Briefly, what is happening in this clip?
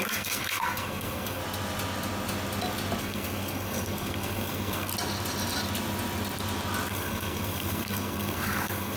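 A spoon clinking and scraping against a bowl and baking dish.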